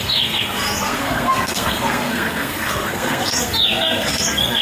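Small birds chirping: several short, high chirps that sweep downward, then a wavering, warbling trill near the end.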